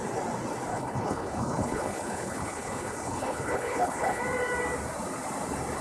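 Dense, steady rush of a violent rainstorm, heavy rain and strong wind together, with a faint held high tone about three and a half seconds in.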